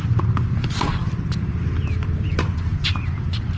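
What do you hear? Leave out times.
Tennis balls struck by rackets and bouncing on a hard court in a baseline rally.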